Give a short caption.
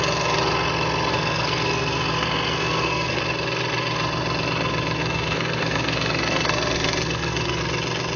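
Hegner Multicut 2S scroll saw running steadily, its blade stroking up and down as it cuts through a wooden blank, with a constant machine hum.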